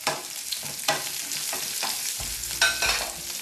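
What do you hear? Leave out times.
Red onion wedges, garlic and ginger sizzling in hot oil in a nonstick frying pan, with a wooden spatula repeatedly scraping and tapping the pan as they are stirred.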